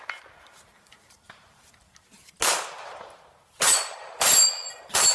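Four gunshots: one about two and a half seconds in, then three more in quick succession. Each of the last three is followed by the ring of a steel target being hit.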